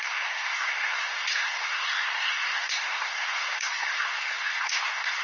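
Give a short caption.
A flint flake struck against a traditional steel fire striker: about a dozen sharp clicks at irregular intervals, in three spells, each strike throwing sparks onto char cloth to catch an ember. A small stream trickles steadily underneath.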